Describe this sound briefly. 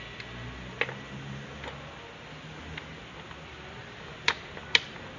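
Sharp clicks from hands working at the open gearbox of a Kubota B6001 tractor transmission.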